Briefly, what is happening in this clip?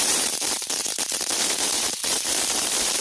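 Light clicks and knocks.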